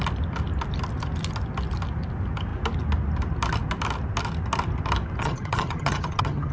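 Metal spoon stirring instant baker's yeast into warm water and molasses in a glass jar, clinking against the glass in quick, irregular clicks several times a second.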